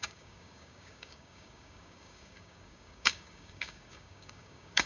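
Four short, sharp knocks, about three and five seconds in loudest, as a bamboo pole is jabbed and planted into garden soil.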